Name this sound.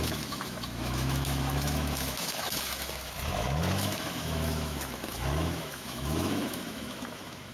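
car engine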